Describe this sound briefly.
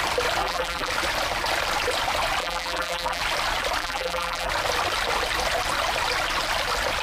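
Shallow stream running over stones and pebbles: a steady babble made of many small splashes.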